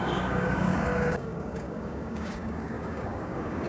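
Street traffic noise: a vehicle engine's steady hum that cuts off suddenly about one and a half seconds in, followed by an even background of street noise.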